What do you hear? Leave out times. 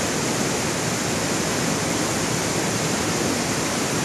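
Steady, unbroken rush of flowing water, like a fast stream or rapids.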